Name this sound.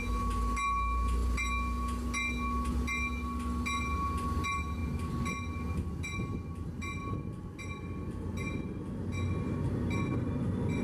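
train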